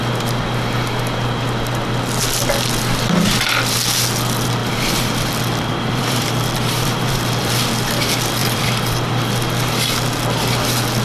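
Light scraping and clinks of a metal spatula working cream into a crepe cone in a glass jar, with one sharp knock about three seconds in, the loudest sound. A steady low hum runs underneath.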